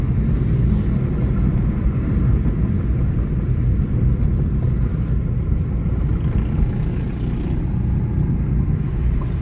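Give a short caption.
Steady low road and engine rumble heard from inside a moving car's cabin.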